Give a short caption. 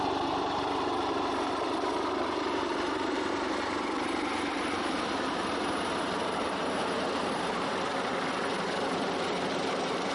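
Airbus H225M Super Cougar helicopter flying low and hovering: the whine of its twin turboshaft engines over the steady rush of the main rotor, loud and unbroken.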